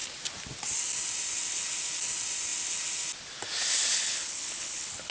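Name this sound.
hiss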